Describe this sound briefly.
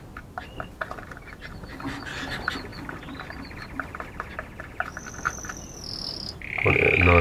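Metal spoon clicking and scraping against a plastic tub as hand-rearing food is stirred.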